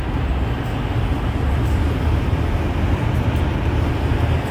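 Car cabin noise on the move: a steady low rumble of engine and tyres on the road.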